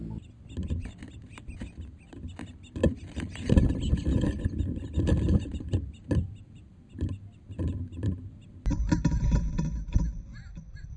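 Brief steady hum of a hovering hummingbird's wings, then close-range feeder noise from a camera mic inside a bird feeder: irregular knocks, clicks and low rumbling as birds perch and feed. The sound changes abruptly about eight and a half seconds in, with one more flurry of knocks before it goes quieter.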